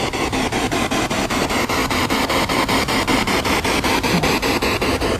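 Spirit box sweeping rapidly through radio stations: steady static chopped by quick clicks about ten times a second.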